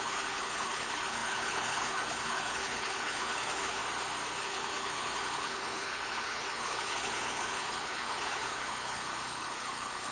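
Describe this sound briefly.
BCS walk-behind tractor engine running steadily under load, driving a 40-inch Zanon finish mower as it cuts grass and brush.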